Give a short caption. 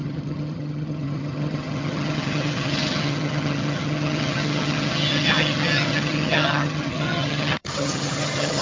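A small engine running steadily at an even pitch, with the hiss of artificial rain spray falling on wet pavement.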